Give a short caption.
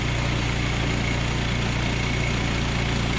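Portable bandsaw sawmill's gas engine running quietly.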